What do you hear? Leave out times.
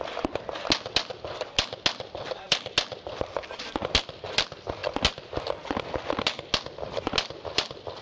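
Pistol fired in fast strings of shots at a practical-shooting stage, many shots close together.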